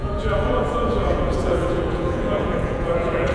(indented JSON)
{
  "title": "Montreal: Square-Victoria Station (rotunda) - Square-Victoria Station (rotunda)",
  "date": "2009-02-20 17:30:00",
  "description": "equipment used: Olympus LS-10 & OKM Binaurals\nSitting in the middle of the rotunda at the foot of the escalator inside the St-Jacques entrance to the Square-Victoria Metro Station. Due to its round shape, the space has a distinct echo that colors the sounds taking place inside and traps the sounds taking place outside. The woman singing is in a long hall about 40 meters away from the rotunda.",
  "latitude": "45.50",
  "longitude": "-73.56",
  "altitude": "25",
  "timezone": "America/Montreal"
}